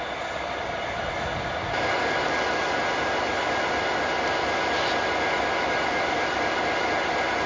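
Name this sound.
diesel locomotive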